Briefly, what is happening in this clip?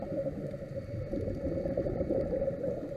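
Muffled underwater noise picked up by a camera held in the water.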